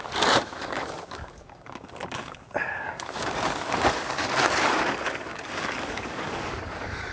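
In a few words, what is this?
tarp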